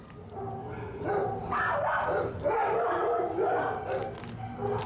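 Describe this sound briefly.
Dogs in shelter kennels barking, yipping and whining almost without pause, several voices overlapping.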